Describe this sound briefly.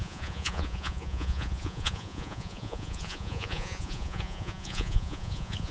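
People eating at close range: chewing.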